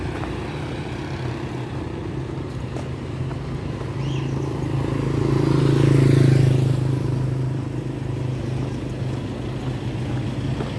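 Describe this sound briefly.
Street traffic: motor scooters and cars running along the road, with a steady engine hum throughout.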